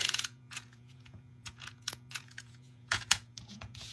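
Paper-crafting handling sounds: a short papery rasp at the start, then light clicks and taps as cardstock strips are handled and pressed down onto the tape-runner adhesive, with two sharper clicks a little after three seconds in.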